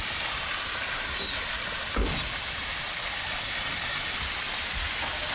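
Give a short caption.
Pond fountain jet spraying and its water falling back into the pond, a steady even hiss of splashing water.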